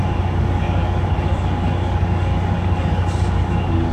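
Steady low rumble of idling vehicles in a covered bus terminal, with a faint steady whine above it.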